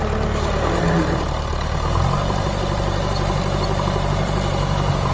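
JCB 3DX backhoe loader's diesel engine running steadily, its pitch stepping up a little about two seconds in.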